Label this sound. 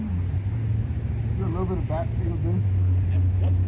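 softball bat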